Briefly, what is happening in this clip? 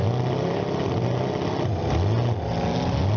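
Demolition derby car's V8 running through short open pipes up through the hood, revving up and down over and over as it drives, with sharp metal bangs of collisions here and there.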